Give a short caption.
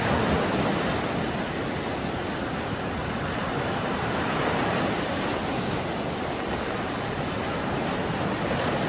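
Rough sea: waves breaking against a ship's side and washing over its deck, with wind.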